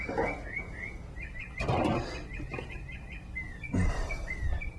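A bird chirping over and over in the background, short high chirps about three a second. A few brief knocks or rustles of handling come about half a second, two seconds and four seconds in.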